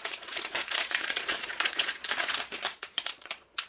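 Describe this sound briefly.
Metallised anti-static bag crinkling and crackling as it is unwrapped by hand and a controller board is slid out of it.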